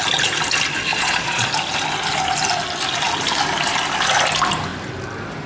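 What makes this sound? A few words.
pouring liquid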